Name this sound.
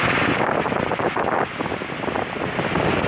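wind noise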